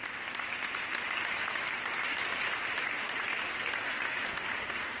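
Foam on a glass of fizzy candy-powder fake beer fizzing, a steady hiss crackling with many tiny bubbles popping.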